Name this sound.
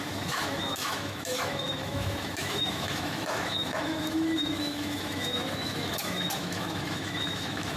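spoon stirring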